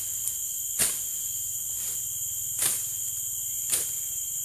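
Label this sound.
slasher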